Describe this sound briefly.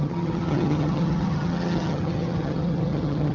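Red open-cockpit roadster's engine running under way on the road, heard from the driver's seat; the engine note rises and falls a few times as the car changes speed.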